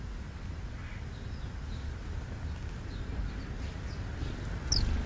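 Small birds giving scattered short, high chirps, with one brighter falling chirp near the end, over a steady low rumble.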